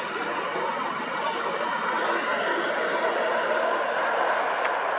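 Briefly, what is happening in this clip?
Steady noise of road traffic, with a few faint clicks scattered through it.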